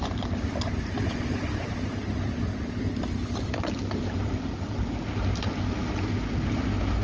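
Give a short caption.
Steady low wind rumble on the microphone, with a few light clicks and taps of a plastic lure box and metal hooks being handled.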